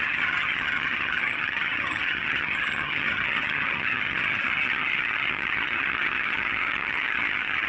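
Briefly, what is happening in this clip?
Northern gannet nesting colony: the steady, dense din of many birds calling at once.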